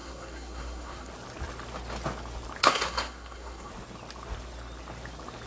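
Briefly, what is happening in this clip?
Thick pepper sauce bubbling at a steady simmer in a pot, with a few sharper pops.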